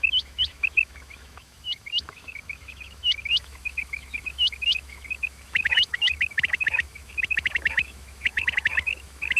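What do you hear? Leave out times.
Male quail (batair) calling: quick runs of short, sharp notes repeated over and over, broken by a few quieter pauses.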